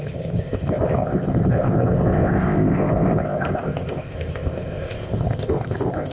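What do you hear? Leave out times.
Scuba regulator breathing underwater.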